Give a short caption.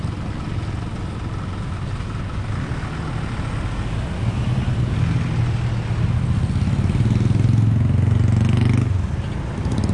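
Street traffic.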